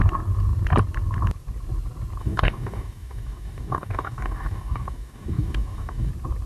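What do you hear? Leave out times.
A bicycle ridden over a rough dirt and gravel road, heard from a camera on the bike: a heavy low rumble of wind and road buffeting the microphone, with frequent sharp rattles and knocks as the bike jolts over bumps.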